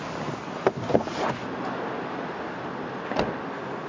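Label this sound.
car door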